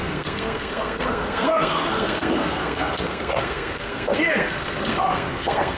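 Bamboo arrows clicking and rattling as they are pulled out of a straw archery target and gathered into bundles, with sharp light clicks scattered throughout. A few short voice calls come in from about one and a half seconds in.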